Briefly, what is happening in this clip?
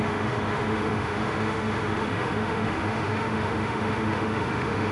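Truck engine of a road anti-icing agent spreader running steadily at idle, with a few short clattering knocks in the later part.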